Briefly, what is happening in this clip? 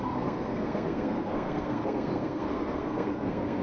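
A local train running at speed, heard from inside the carriage: a steady rumble of wheels on rail, with scattered clicks from the rail joints.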